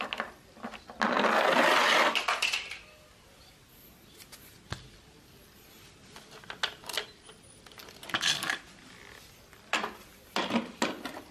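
Plastic toy vehicles rolling down a ramp track, their wheels rattling along it for about two seconds, followed by scattered knocks and clicks of plastic toys being handled and set down.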